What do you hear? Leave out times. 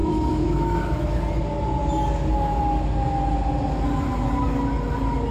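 Siemens C651 metro car heard from inside: the GTO-VVVF inverter and traction motors whine in several tones that slide steadily down in pitch as the train slows, over a steady rumble of wheels on track.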